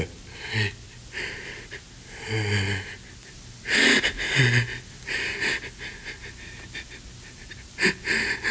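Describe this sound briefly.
A performer's breathy vocal sounds.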